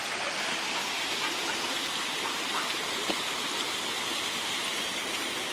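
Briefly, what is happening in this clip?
Steady rush of water running through the channel beside a canal lock, even throughout.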